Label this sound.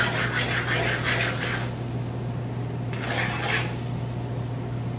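frying pan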